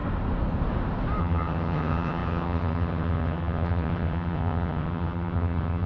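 City street ambience: a steady low rumble of traffic mixed with wind buffeting the microphone, with faint voices now and then.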